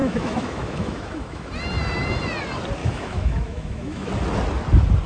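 Two high, drawn-out wordless calls: a short one right at the start and a longer, wavering one about one and a half seconds in. Both sit over a steady low rush of wind and surf.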